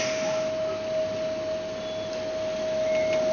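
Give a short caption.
Shacman tractor unit's diesel engine running under load as it pulls a container semi-trailer forward and away.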